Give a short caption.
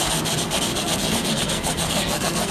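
Pencil shading on lined notebook paper: rapid back-and-forth strokes of graphite scratching steadily across the page, with an occasional louder tick.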